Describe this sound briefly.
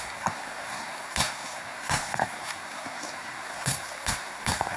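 Hand forging with a stone hammer.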